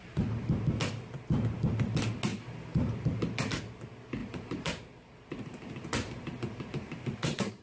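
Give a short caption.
Pencil tapping.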